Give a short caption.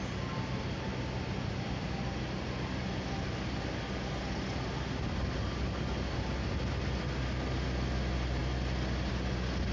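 KA Sawunggalih passenger train rolling slowly past along the platform: a steady rumble of coach wheels on the rails with a constant low hum from the train.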